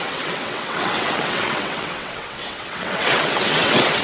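Ocean surf washing steadily with a breeze, a wave surging louder about three seconds in.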